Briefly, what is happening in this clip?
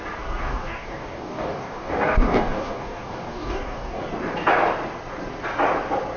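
Scattered soft knocks and clicks over a faint murmur.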